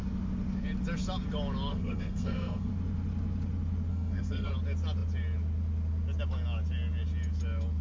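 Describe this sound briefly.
Cammed LS 5.3 V8 in a pickup, heard from inside the cab as it accelerates.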